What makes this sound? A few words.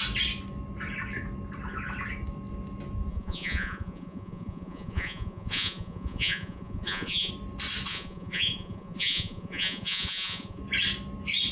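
parakeet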